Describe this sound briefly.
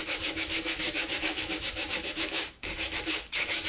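Hand sanding of an old oak table foot with an abrasive sanding pad, rubbing across the repaired crack to bring the glued-in veneer fill flush. It starts with a few separate strokes.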